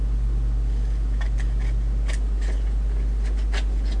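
A few short, crisp clicks and snips of paper and small craft tools being handled, scattered through the middle, over a steady low electrical hum.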